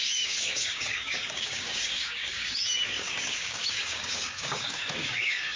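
Many caged canaries and parrots chirping and twittering together without pause, with short high whistled chirps now and then and light clicks and rustles throughout.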